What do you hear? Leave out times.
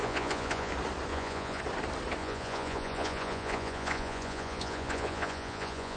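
Steady rain: an even hiss with scattered sharp drop ticks.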